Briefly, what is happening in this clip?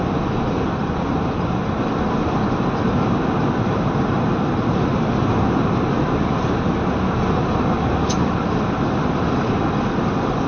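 Steady tyre, road and engine noise inside a car cabin at highway speed.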